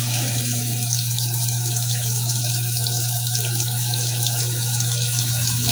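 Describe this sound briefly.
Water pouring steadily into a top-loading washer's tub as it fills, a hissing rush, with a steady low hum throughout.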